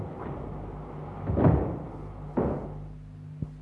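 Steam train at a station: three heavy bangs about a second apart, then a small sharp click, over a steady low hum.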